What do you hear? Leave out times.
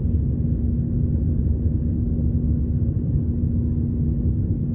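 Steady cabin noise inside an Airbus A320 jet airliner in its climb after takeoff: a loud, even rumble of the engines and the air rushing past, with a steady low hum on top.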